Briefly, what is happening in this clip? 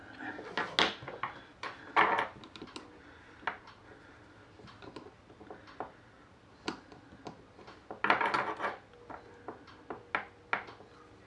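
Small metal and plastic parts of a Crosman 357 pellet pistol clicking and scraping together as the latch support wedge is worked into the frame by hand. The clicks come irregularly.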